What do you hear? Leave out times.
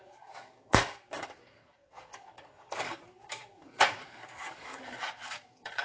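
Hands handling an LED backlight strip against a TV's sheet-metal back panel: irregular rubbing and light tapping.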